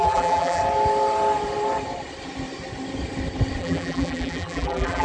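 Steam locomotive chime whistle blowing several notes at once, held for about two seconds, cutting off, then sounding again near the end. Underneath is the steady rumble and knocking of the moving train.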